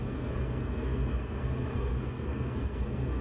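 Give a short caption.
Steady low rumble of a jet aircraft cabin in flight.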